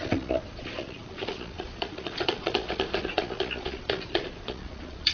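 Plastic straw worked around in the domed lid of a plastic boba smoothie cup as the cup is handled: a fast run of small plastic clicks and taps, with one sharper click near the end.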